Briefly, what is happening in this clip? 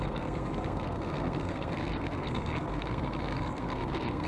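Steady engine and tyre noise of a car cruising along a sealed road, heard from inside the cabin.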